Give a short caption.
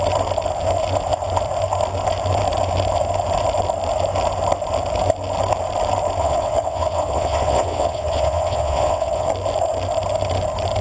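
Bicycle coasting fast down a gravel road: a steady rush of wind on the camera microphone mixed with tyre noise on gravel, with a few brief knocks and rattles from the bike over bumps.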